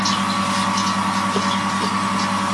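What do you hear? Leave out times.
A small motor running with a steady hum and a slight regular pulse, with faint light ticks over it.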